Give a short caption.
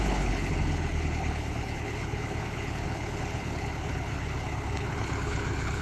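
A vehicle engine idling steadily.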